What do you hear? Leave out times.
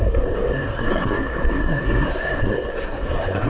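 Motorbike riding along a road: its engine running under a loud, uneven rumble of wind and road noise.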